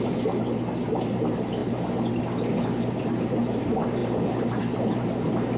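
Aquarium water trickling and splashing steadily, with a low steady hum underneath.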